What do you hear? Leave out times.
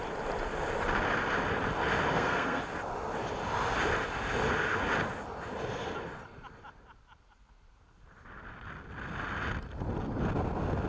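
Wind rushing over an action camera's microphone during a bungee jump's freefall and rebounds, coming in three long loud surges with quieter lulls between.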